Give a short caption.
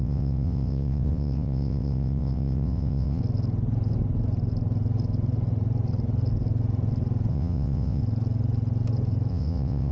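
Single-cylinder engine of a Honda Rancher ATV running steadily as the quad is ridden along, a constant drone that neither revs up nor dies down.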